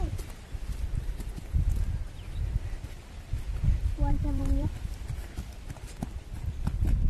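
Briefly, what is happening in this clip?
Footsteps walking over dry straw and ploughed soil, an uneven run of soft crunching thuds.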